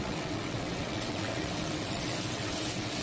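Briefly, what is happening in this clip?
Gas wok burners running at full flame with a steady roar, mixed with food sizzling in the woks. A few sharp clicks of a metal spatula striking the wok stand out over it.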